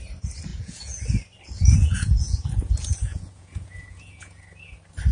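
Small garden birds chirping and tweeting, with irregular low rumbles underneath and a brief louder one near the end.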